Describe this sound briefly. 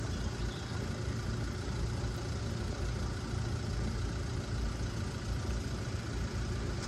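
Steady low rumble of car engines idling.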